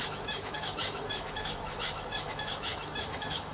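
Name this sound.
bird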